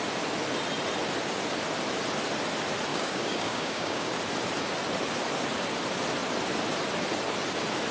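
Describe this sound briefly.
A steady, even hiss with no distinct sounds standing out from it.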